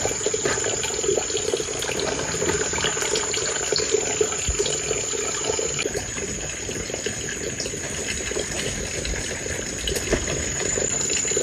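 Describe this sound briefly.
Water running and splashing in a plastic basin as things are washed by hand.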